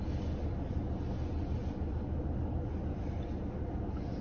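Steady low hum inside a car cabin, with no sudden sounds.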